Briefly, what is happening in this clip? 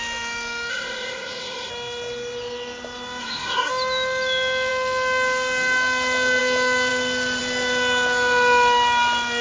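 Electric motor and propeller of a foam RC plane running on a 3S battery setup, a steady whine from the plane in flight.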